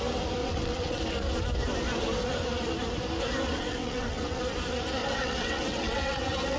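Honeybees buzzing as they fly in and out of the hive entrance: a steady hum over a low rumble.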